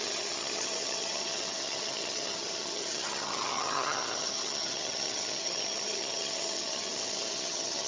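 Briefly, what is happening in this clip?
Spray-extraction carpet cleaner's suction motor running steadily with a constant whine.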